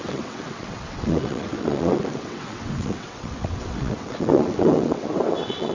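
Wind buffeting the microphone in uneven gusts that swell and fade.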